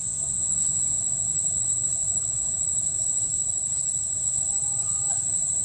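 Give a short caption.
Steady, high-pitched drone of insects in chorus, unbroken throughout, over a low background rumble.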